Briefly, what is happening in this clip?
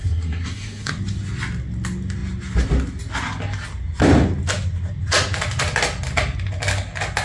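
A plastic mold being worked off a freshly cast cement planter: a run of clicks, knocks and scrapes.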